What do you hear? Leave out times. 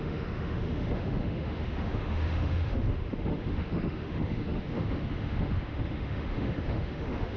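Car engine and road noise heard from inside the cabin, the engine revving up and easing off as the car drives.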